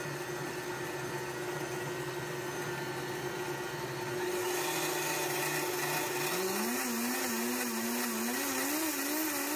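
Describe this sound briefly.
Blendtec blender motor blending kava powder into water on a Medium High cycle.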